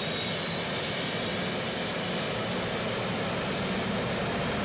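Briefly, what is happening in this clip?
Rescue helicopter's turbine engines and rotor running loudly with a steady high whine.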